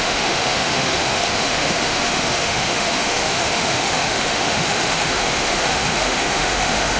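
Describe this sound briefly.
Steady rain falling, an even hiss without let-up, with a faint steady tone running underneath.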